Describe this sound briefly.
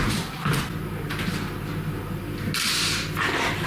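Footsteps in rubber boots on a wooden floor.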